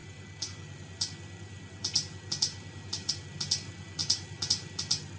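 Clicking at a computer mouse and keyboard: a run of short, sharp, uneven clicks, a few at first and then faster after about two seconds, several coming in quick pairs.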